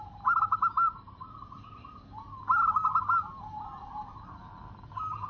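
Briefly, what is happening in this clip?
Zebra dove (perkutut) singing.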